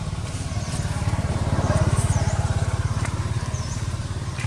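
A small engine running with a low, even pulse, growing louder to about two seconds in and then fading, as of a motorbike passing. Several short high chirps from small birds sound over it.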